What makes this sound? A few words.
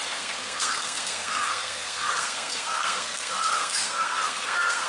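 guinea pig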